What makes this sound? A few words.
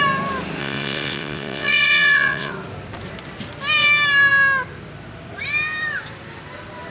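cat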